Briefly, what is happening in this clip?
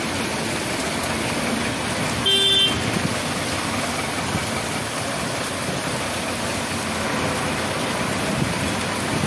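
Steady hiss of heavy rain and wet-road traffic as auto-rickshaws and a truck drive over the crossing.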